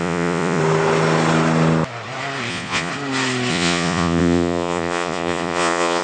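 Opel Corsa Rally4 rally car engine under hard acceleration, revs climbing steadily; after an abrupt cut, the revs drop and pick up again, dipping sharply about five and a half seconds in before rising once more.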